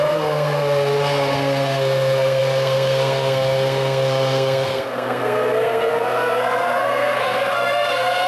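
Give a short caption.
Formula 1 cars' 2.4-litre V8 engines running at high revs.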